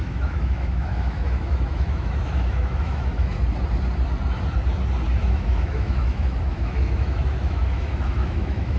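Covered hopper cars of a freight train rolling past: a steady rumble of wheels on rail, with no horn or engine.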